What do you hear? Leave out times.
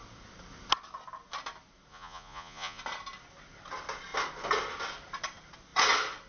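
Restaurant kitchen line clatter: pans, plates and utensils knocking and scraping as cooks work.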